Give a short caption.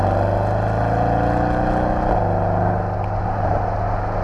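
Porsche 718 Boxster GTS engine and exhaust under way. The engine note rises and falls as the car accelerates and shifts.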